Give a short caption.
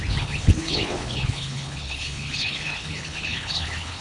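Several songbirds chirping and singing.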